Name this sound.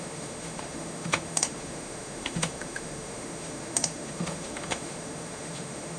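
keyboard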